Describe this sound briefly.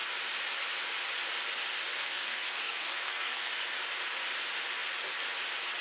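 Steady, even sizzling of chopped vegetables frying in a skillet.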